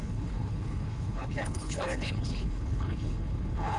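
Steady low rumble of road and engine noise inside a moving car's cabin, with voices talking briefly over it several times.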